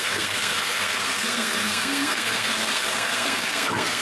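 Meat, chorizo and freshly added cheese sizzling steadily on hot metal planchita trays, with a light knock about four seconds in.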